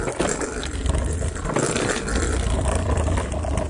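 Scooter rolling over paved street stones: a steady low rumble with scattered rattles from the wheels and frame.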